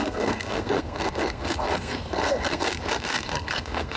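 Knife sawing through the dry brown shield fronds and root mass at the base of a staghorn fern, a fast run of short rasping strokes, several a second.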